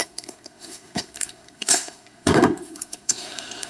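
Plastic shrink wrap crinkling and tearing as it is worked off a small metal card tin: a run of irregular sharp crackles, the loudest snap about two seconds in.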